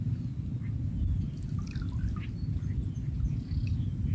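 Low, unsteady rumble of wind on the microphone, with faint scattered bird chirps above it.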